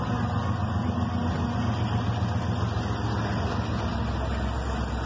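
Diesel freight locomotives running past at close range: a steady low engine drone.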